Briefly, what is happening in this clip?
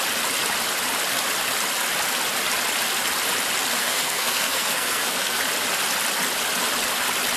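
Small woodland stream running steadily over rocks and little cascades.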